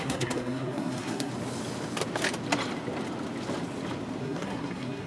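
Cab noise of a 2001 Chevy-chassis Fleetwood Tioga Arrow motorhome with its 7.4-litre 454 V8, rolling slowly: a steady engine hum and road noise, with a few light clicks a little past two seconds in.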